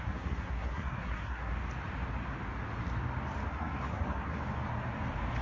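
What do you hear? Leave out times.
Steady background road-traffic noise, with an uneven low rumble and a few faint clicks.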